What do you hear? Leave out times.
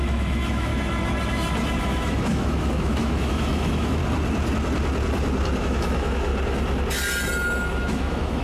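A diesel-electric locomotive runs past close by.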